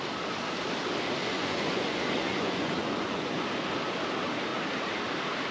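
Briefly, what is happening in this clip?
Ocean surf breaking and washing up the beach.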